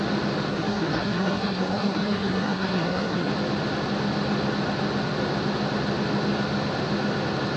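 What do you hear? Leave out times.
Diesel-electric locomotive idling while standing still, a steady, unchanging drone with a low hum.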